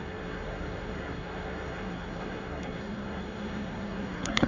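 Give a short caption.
John Deere tractor's diesel engine running steadily as it drives over a silage pile, with a few sharp clicks.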